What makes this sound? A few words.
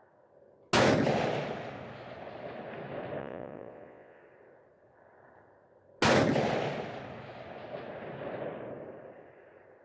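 rifle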